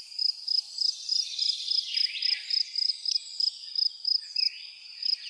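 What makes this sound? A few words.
cricket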